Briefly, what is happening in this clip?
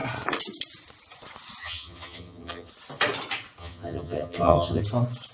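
A hand tool scraping and knocking away plaster at the wall, which was holding the stone worktop back from the wall. Irregular scrapes and taps.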